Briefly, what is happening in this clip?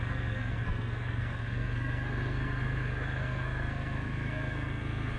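Suzuki KingQuad 750AXi ATV's single-cylinder engine running steadily at an even, low pace while riding a dirt track, with a steady whine on top.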